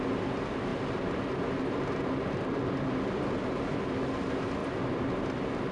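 Steady running noise inside a car's cabin while driving on a paved road: engine hum under an even rush of tyre and road noise, unchanging throughout.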